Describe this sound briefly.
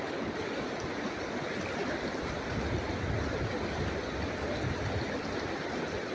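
River current running over shallow water beside the bank, a steady rushing hiss with low rumbles now and then.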